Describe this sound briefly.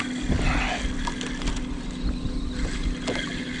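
Wind buffeting the microphone on a small open boat, over a steady low hum, with a few short clicks and knocks from fishing rods and reels being handled.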